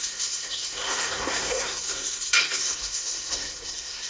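Trout fillets searing skin-side down in hot oil in a skillet, a steady sizzle, while a spoon stirs a saucepan of cauliflower in cream and knocks against the pan with a sharp click about two and a half seconds in.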